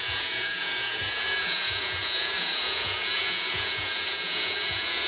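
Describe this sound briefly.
Walkera CB180Q electric RC helicopter's motor and rotors whining.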